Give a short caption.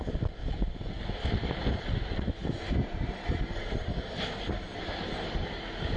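Ballast tamping machine working the track: its diesel engine runs steadily under irregular clunks and knocks. Wind buffets the microphone.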